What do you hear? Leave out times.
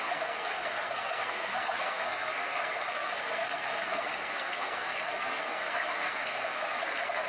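Steady rush of running water picked up by a trail camera's microphone.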